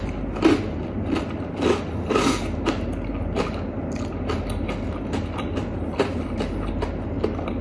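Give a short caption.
Biting and chewing crispy fried chicken, with many short crunchy crackles from the coating over a steady low background hum.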